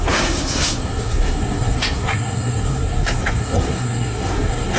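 A few faint knocks and shuffles from someone moving about, over a quiet steady room hum, with a louder knock near the end.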